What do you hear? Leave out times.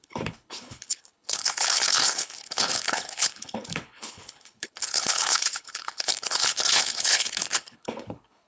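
Foil wrappers of football trading-card packs being torn open and crinkled, one pack after another.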